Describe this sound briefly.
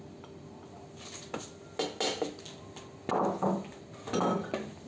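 Kitchen utensils and a small bowl clinking and knocking as they are put down.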